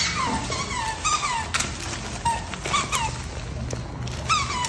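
Dog whining: a series of short, high, falling whines, often two close together, repeating every second or so, with faint light clicks between them.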